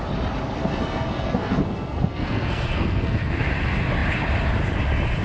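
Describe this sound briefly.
Diesel-hauled passenger train running, heard from on board: a steady rumble of wheels on rail with rushing air.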